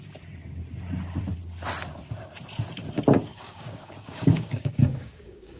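Handling noise as spade connectors are pushed onto a washing-machine drain pump's terminals and the pump and test cord are laid on the table. There is rustling, then a few sharp knocks about three, four and a half and five seconds in. The pump is not running.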